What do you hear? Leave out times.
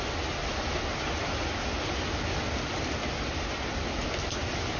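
Steady rain falling onto a paved courtyard, with single drops tapping sharply here and there.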